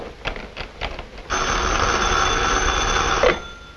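Desk telephone's bell ringing, one steady ring of about two seconds starting about one and a half seconds in, cut off suddenly as the receiver is lifted. A few light clicks and knocks come before it.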